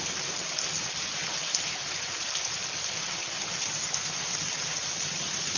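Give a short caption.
Heavy rain pouring steadily onto wet pavement and standing water, a dense even hiss with no let-up.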